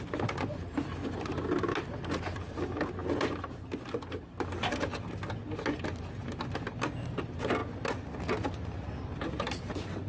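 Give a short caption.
Irregular sharp plastic clicks and knocks as the white pickup roller assembly of an Epson L360 inkjet printer is handled and fitted back into its paper-feed mechanism.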